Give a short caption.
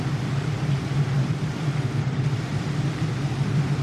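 Steady splashing rush of fountain water jets falling into the basin.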